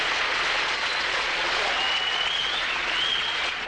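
A large theatre audience applauding steadily after a performance ends.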